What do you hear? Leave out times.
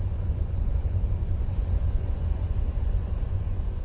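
Steady low rumble of a moving truck heard inside its cab: engine and road noise.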